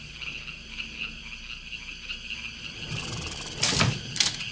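Steady chirping of night insects in a film soundtrack's night ambience, with two sudden sharp sounds about four seconds in, half a second apart.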